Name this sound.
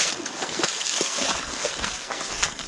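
wading footsteps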